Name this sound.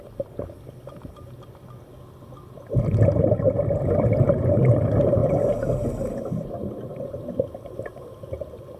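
scuba bubbles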